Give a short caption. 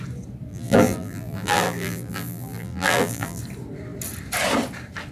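Steel shovel scraping and striking a concrete floor at irregular intervals while turning a sand-and-cement mix by hand.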